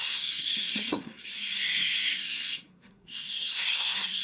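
Baby cockatiel chicks giving their raspy, hissing food-begging call during hand-feeding, broken by a short gap a little past the middle.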